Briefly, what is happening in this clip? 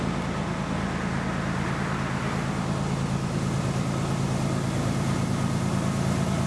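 Diesel engines of CSX's GE wide-cab locomotives running steadily as the train approaches and passes close, growing slowly louder.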